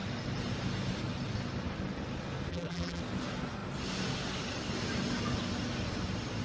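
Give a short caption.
Fire truck's diesel engine running steadily at close range: a constant low hum under an even rush of noise.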